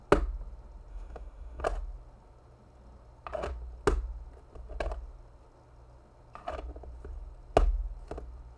Sound effects > Objects / House appliances
PLASHndl-Blue Snowball Microphone Sandwich Box, Open, Close Nicholas Judy TDC
A sandwich box opening and closing.
Blue-brand, Blue-Snowball, close, foley, open, sandwich-box